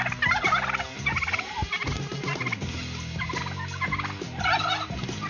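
Domestic turkeys gobbling in short rapid rattling bursts, several times, while fighting a rooster.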